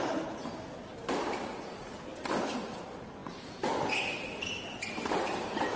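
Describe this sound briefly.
Tennis ball struck back and forth with racquets in a doubles rally on an outdoor hard court.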